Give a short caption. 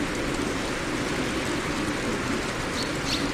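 Steady hiss of rain.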